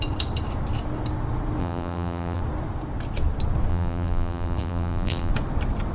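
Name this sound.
metal parts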